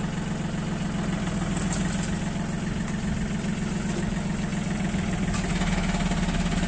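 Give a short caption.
John Deere 3036 EN compact tractor's diesel engine running steadily under load as its rear-mounted rotary tiller churns through soil, with a faint knock or two.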